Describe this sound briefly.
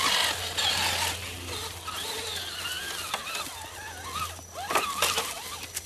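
An RC rock crawler's 35-turn electric motor and gears whine, the pitch rising and falling as the throttle changes. Tyres click and scrape over rocks and crunch through dry leaves.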